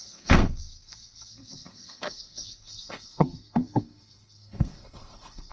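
Birds chirping in a continuous fast high trill, with a single loud thump about half a second in and a few sharper knocks and clicks around three and a half and four and a half seconds in.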